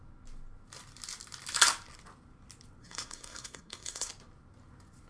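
A trading-card pack wrapper being torn open and crinkled in the hands. There are scattered crackles, the loudest about one and a half seconds in.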